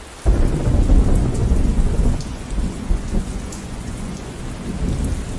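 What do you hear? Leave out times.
Steady rain with thunder.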